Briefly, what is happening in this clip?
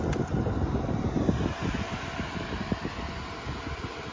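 Cooling fans of a Dell Compellent SCV2020 storage array running loud with a steady whir.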